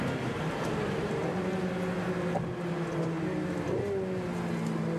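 Ferrari 488 Pista's twin-turbo V8 running steadily under load at track speed, over tyre and road noise. The engine note shifts briefly about three-quarters of the way through, then holds steady again.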